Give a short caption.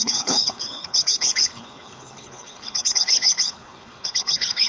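Black-capped chickadees calling.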